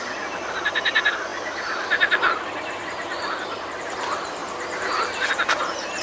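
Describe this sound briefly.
Pond frogs calling over and over in a chorus of short croaks, with birds singing now and then.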